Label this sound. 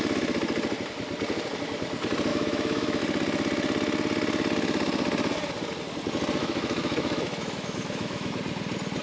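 motorcycle engine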